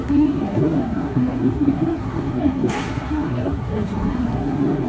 Grafton Street, Dublin, Ireland - A walk up Grafton Street
This recording was made walking up Grafton Street in Dublin. This a pedestrian street, usually quite busy as it is also a main shopping street. There is always lots of activity and especially buskers.
Recording was made with a Zoom H4N.